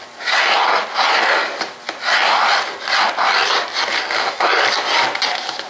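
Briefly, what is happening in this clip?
A thin wooden strip being sanded along its edge.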